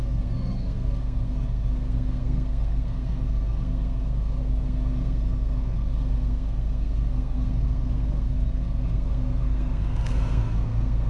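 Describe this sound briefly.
Diesel city bus, a 2008 Nissan Diesel Space Runner RA (PDG-RA273KAN), running with a steady, unchanging engine drone. A few brief rushing swells of noise come and go over it.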